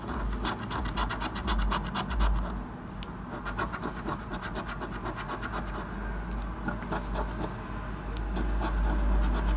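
A coin scratching the coating off a paper scratch card with quick, rapid strokes, in several short runs separated by brief pauses.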